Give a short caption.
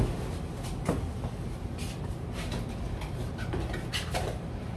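Cardboard packaging being handled and opened, with rustling and scattered sharp knocks.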